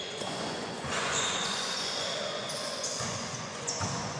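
Sneakers squeaking on an indoor sports court floor, several high squeaks each held up to about a second, with a ball thudding on the floor once or twice near the end.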